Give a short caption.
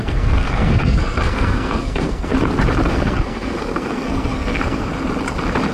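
Mountain bike on Maxxis Minion tyres rolling fast down a dirt forest trail.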